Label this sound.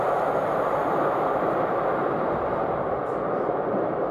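train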